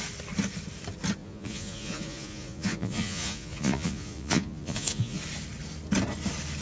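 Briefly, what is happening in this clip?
Thick slime squeezed and poked by fingers, making irregular small crackling pops and squelches.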